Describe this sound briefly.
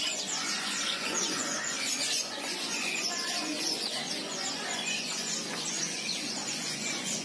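Canaries and other small caged songbirds chirping and singing, many at once, in a dense and continuous chorus.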